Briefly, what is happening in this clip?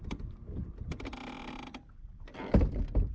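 Wind buffeting the microphone in gusts, with a few low thumps.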